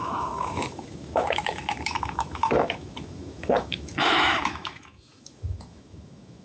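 Close-miked mouth sounds of drinking from a glass mug: gulping and swallowing with several sharp wet clicks. About two-thirds of the way through comes a short breathy rush, and then the sound drops to a low level.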